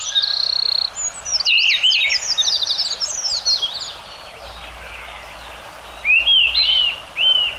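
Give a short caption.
Forest birdsong.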